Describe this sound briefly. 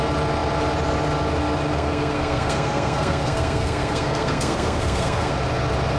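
Interior sound of a Scania K320UB city bus under way: its five-cylinder diesel and ZF Ecolife automatic gearbox running at a steady speed, a loud drone with a held whine over road and rattle noise.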